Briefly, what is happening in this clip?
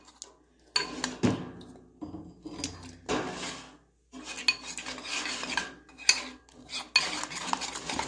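Metal spoon scraping and clinking against a bowl while stirring thick slime mixture, in stretches with a couple of short pauses.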